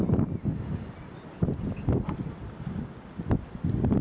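Wind buffeting the camera microphone in uneven gusts, with a few brief sharp knocks.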